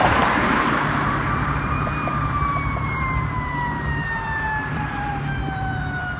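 Fire engine's Federal Q mechanical siren winding down, its wail falling slowly and steadily in pitch as the rotor coasts. A low engine drone runs underneath.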